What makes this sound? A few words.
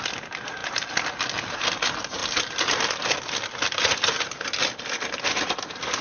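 plastic bag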